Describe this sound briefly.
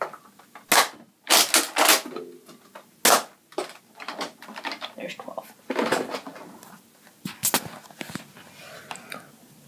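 A modded Nerf Alpha Trooper pump-action dart blaster with an upgraded 5K spring, firing.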